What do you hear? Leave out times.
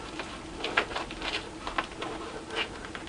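Climber's hands and rubber climbing shoes scuffing and tapping on sandstone holds in scattered short scrapes and clicks.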